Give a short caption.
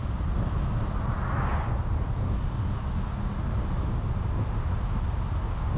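A car driving at a steady speed: continuous low road and tyre rumble with wind noise buffeting the microphone.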